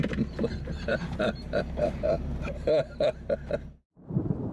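A man laughing in short bursts inside a vehicle cab, over the steady low hum of the running engine. About four seconds in the sound cuts out, and a rumbling, thunder-like noise of a video glitch transition takes over.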